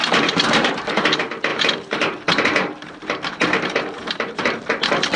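Wheelbarrow loaded with stacked empty plastic buckets being pushed along a rough dirt track, the buckets knocking and rattling in the tray in a run of irregular clatters.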